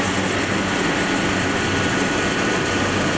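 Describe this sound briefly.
Kubota combine harvester running steadily, its diesel engine droning with a low, regular pulsing under a wide mechanical noise.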